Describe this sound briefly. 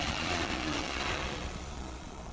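Class 66 diesel-electric locomotive, with its EMD two-stroke V12, running light and passing at speed.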